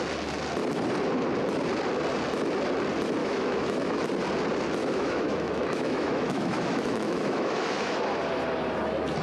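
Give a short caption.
Fireworks display: aerial shells bursting one after another, with many sharp bangs and crackles over a continuous loud din.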